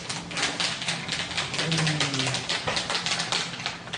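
Lay's potato chip bags crinkling as they are squeezed in a hug against the chest: a dense, irregular run of sharp crackles of the metallised plastic film.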